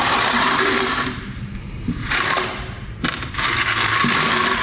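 Steel trowel scraping and smoothing thin-set tile adhesive over the back of a porcelain tile, a coarse gritty scrape in three strokes: one long, one short, then another long one.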